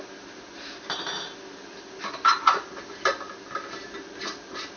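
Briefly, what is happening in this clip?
Metal pots and utensils clinking and knocking at a kitchen sink, a few separate knocks.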